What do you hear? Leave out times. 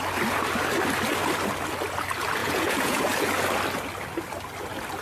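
Ocean waves breaking and washing up a sandy beach.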